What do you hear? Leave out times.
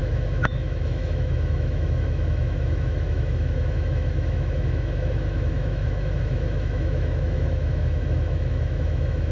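Stationary edge belt sander running with a steady low drone, with light scratching as small wooden tiles are held against the moving abrasive belt.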